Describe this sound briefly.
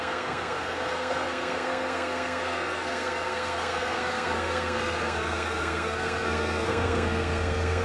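Caterpillar hydraulic excavator's diesel engine running under load while digging, with a steady engine hum and whine.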